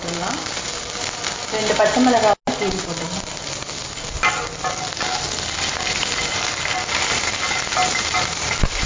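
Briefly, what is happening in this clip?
Hot oil sizzling steadily in a frying pan as a tempering of seeds, curry leaves, green chillies and sliced onion fries.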